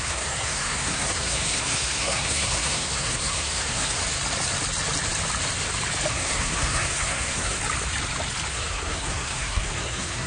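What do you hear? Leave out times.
Small garden-pond waterfall splashing steadily over stacked rocks into the pond water.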